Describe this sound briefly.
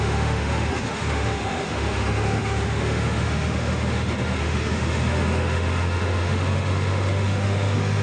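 New Holland 3630 4WD tractor's three-cylinder diesel engine running steadily while the tractor drives along the road, heard from the driver's seat.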